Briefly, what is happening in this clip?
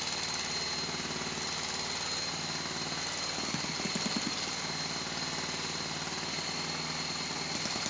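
Electric starter motor spinning a small model four-stroke glow-plug engine, a steady fast rattling buzz with a thin high whine, while a finger covers the carburettor intake. The engine pops a little, trying to run but not catching; the owner finds it has very little compression.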